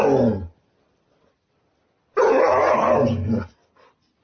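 A husky "talking": two drawn-out, wavering vocal calls. The first ends under a second in. The second starts about two and a half seconds in and lasts just over a second.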